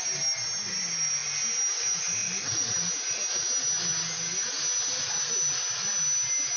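A high-speed electric power tool running steadily at full speed, giving a loud, even high-pitched whine with hiss.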